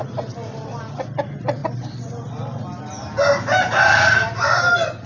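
A fighting cock crows once, a loud call of under two seconds starting about three seconds in. A few short sharp sounds come before it over a steady low hum.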